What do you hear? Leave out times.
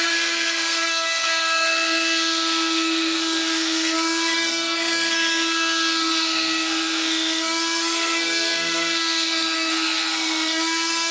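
Oscillating multi-tool with a carpet-knife blade tack-welded on at 90 degrees, running with a steady buzz as it slices through a wet car tire's sidewall.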